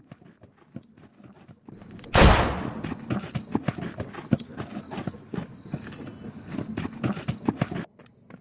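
Footsteps of several people walking in step over dry, gritty ground, a dense run of crunches and knocks, with one loud bang about two and a half seconds in. The footsteps drop away sharply about eight seconds in.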